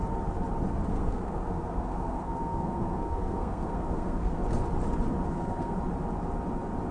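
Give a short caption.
Steady low rumble of a moving vehicle heard from inside, with a faint steady hum and light knocks as it runs over bumps and an uneven surface.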